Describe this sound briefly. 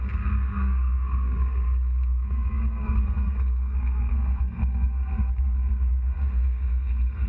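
Dirt-track hobby truck's engine heard from inside the cab, running steadily at an even pace.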